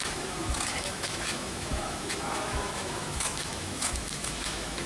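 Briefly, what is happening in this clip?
Scissors making a quick, irregular series of short snips into a folded paper strip, cutting a fine fringe.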